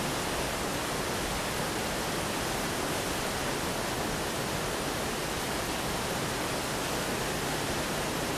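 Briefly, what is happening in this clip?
Steady rush of the Fiellu waterfall pouring down a cliff into a rocky river, unchanging throughout.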